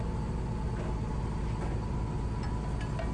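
Steady hum of workshop machinery with a faint high whine, and a few light metallic clicks as a wrench tightens the cylinder head's clamping bolts on the surfacing fixture.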